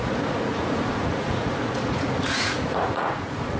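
A cordless drill bit cutting briefly into a Kevlar composite fuel tank wall, two short rasping bursts about two and a half and three seconds in, over steady workshop background noise.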